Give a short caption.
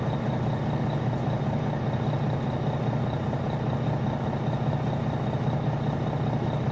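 2002 MCI D4000 coach's Detroit Diesel Series 60 diesel engine, heard from on board, running at a steady speed.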